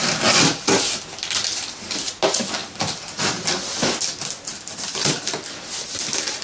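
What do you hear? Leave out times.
Scissors cutting through packing tape and the cardboard of a shipping box: irregular snips, clicks and scratchy scraping.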